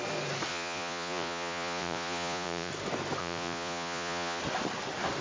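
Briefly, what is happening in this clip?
Mercury outboard motor running under way through the surf.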